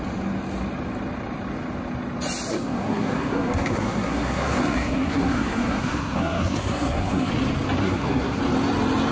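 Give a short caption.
Mack garbage truck with a Curotto Can arm working the carts: the diesel engine revs up and down in steps to drive the hydraulics as the arm lifts a cart overhead and dumps it, with a couple of short air-brake hisses.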